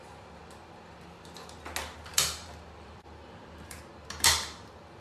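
Batteries being pushed into a plastic battery holder of an automatic soap dispenser: a few separate clicks and knocks of the cells against the plastic, the loudest near the end of the fitting. Then crinkling of thin plastic protective film being peeled off the dispenser's cover.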